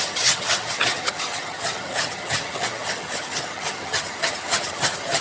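Paintbrush dry-brushing acrylic paint onto rough plaster: faint, scratchy brush strokes, a few a second.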